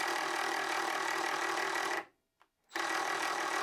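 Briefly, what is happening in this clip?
Milwaukee M12 Fuel Surge hydraulic impact driver running under load, driving a screw into wood.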